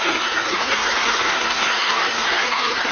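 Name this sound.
running water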